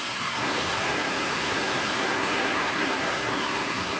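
Two ATV engines idling together: a full-size Polaris Trail Boss quad and a small 40cc kids' quad. The small 40cc engine is the louder of the two.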